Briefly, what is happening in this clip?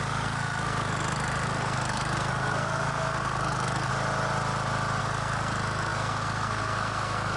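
Old Craftsman riding lawn mower's small engine running steadily.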